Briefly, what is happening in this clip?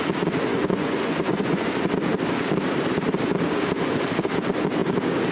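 Fireworks display.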